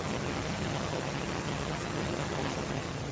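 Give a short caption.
Rushing whitewater of the Little Firehole River cascading over boulders below Mystic Falls, a steady roar of water.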